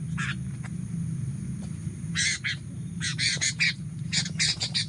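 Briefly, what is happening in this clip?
Junglefowl roosters fighting.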